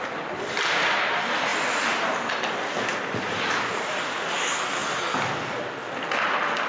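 Ice hockey skates scraping and carving on the ice, with the scraping swelling about half a second in and again near the end, and a couple of dull knocks from sticks or puck in the middle.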